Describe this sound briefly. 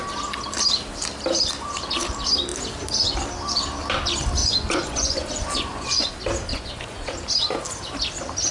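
Small birds chirping over and over, short high tweets. Now and then a sharp click or crunch of eating cuts in close by.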